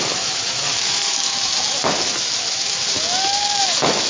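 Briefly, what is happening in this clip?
Ground fireworks fountain (a Diwali flower pot) spraying sparks with a loud, steady hiss.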